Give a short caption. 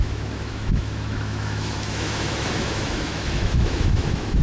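Wind buffeting the camera's microphone in irregular low rumbling gusts.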